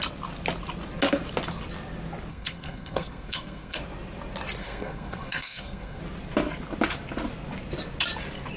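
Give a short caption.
Metal spoon clinking and scraping against a pan and a metal serving tray as food is scooped. There are scattered sharp clicks throughout.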